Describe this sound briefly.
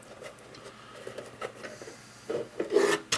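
Hard 3D-printed plastic parts of a wheel-and-spring suspension assembly clicking and rubbing as they are pressed into place against a printed garbage can's base.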